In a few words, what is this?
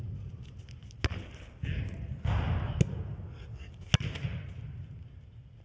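football kick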